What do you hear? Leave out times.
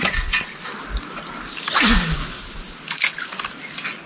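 Steady high-pitched drone of insects, two even tones held throughout.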